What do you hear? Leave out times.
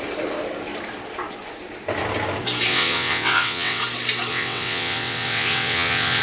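Compact countertop dishwasher draining.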